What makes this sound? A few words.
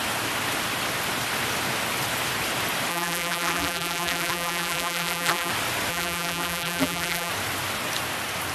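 rain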